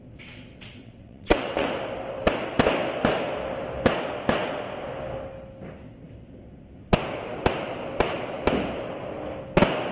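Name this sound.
pistol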